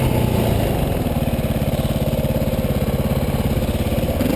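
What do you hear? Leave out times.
2010 KTM 450 XC-W dirt bike's single-cylinder four-stroke engine revving up and down under throttle as it is ridden up a rocky trail.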